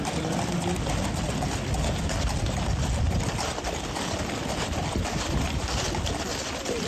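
Hooves of a column of cavalry horses clip-clopping at a walk on gravel, many short clops overlapping, with birds calling among them.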